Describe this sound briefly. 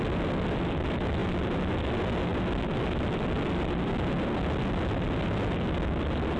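Snowmobile engine running steadily at speed, with wind rushing over the microphone.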